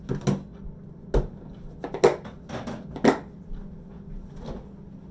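Kitchen handling clatter: a string of about ten irregular knocks and clinks as bowls and utensils are picked up and set down.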